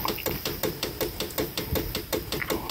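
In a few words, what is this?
ticking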